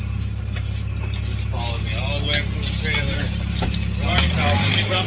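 An engine running steadily with a low drone, its note stepping up slightly about four and a half seconds in.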